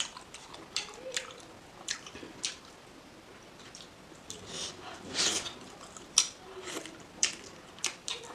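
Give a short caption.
A person biting and chewing pieces of oily chicken curry eaten by hand, with many short, wet mouth clicks and smacks coming irregularly.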